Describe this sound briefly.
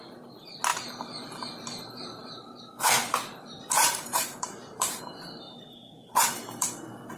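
Serrated knife chopping watermelon rind into small cubes on a cutting board.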